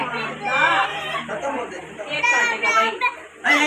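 Several people talking at once, children's voices among them.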